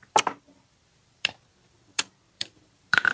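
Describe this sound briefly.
Close-miked eating sounds from a lapel microphone.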